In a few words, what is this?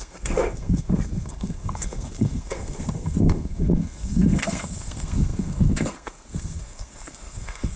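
butter handling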